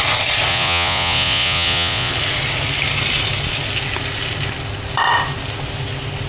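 Chicken, potatoes and pepper masala sizzling in a hot clay pot as water is poured in: a steady hiss. A brief sharp sound comes a little over halfway through.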